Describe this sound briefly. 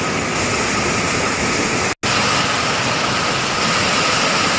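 Small waterfall and stream rushing over rocks into a pool: a loud, steady rush of falling water, its tone shifting slightly a few times.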